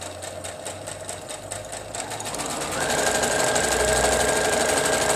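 Domestic electric sewing machine stitching a seam through two patchwork fabric squares. It runs at a moderate pace at first, speeds up and gets louder about halfway through, then stops suddenly near the end.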